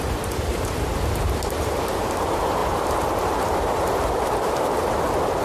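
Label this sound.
rain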